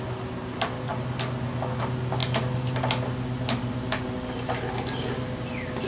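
Plastic clicks and knocks as the Igloo cooler's drain spout is worked open with a plastic pitcher held against it, then ice meltwater starting to trickle from the drain into the pitcher near the end, over a steady low hum. The sound cuts off suddenly.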